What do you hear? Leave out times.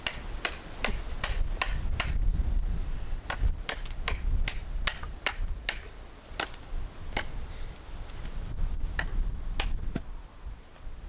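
A large handmade field knife with a 20 cm blade and orange G10 handle chopping into wood.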